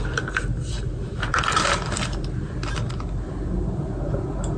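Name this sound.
handling noise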